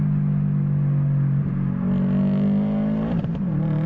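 Car engine heard from inside the cabin, pulling under acceleration with its pitch rising slowly. About three and a half seconds in there is a gear change: the pitch drops sharply, then the engine carries on at a lower pitch.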